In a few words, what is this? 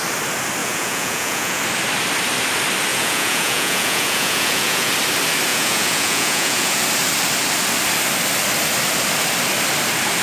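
waterfall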